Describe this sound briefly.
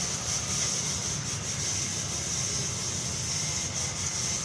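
Steady outdoor background noise: a low rumble under an even, high-pitched hiss, with no distinct events.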